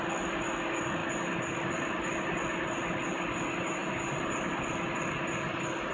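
Vacuum emulsifying mixer running, its motors giving a steady mechanical hum and hiss with a high whine that pulses rapidly and evenly.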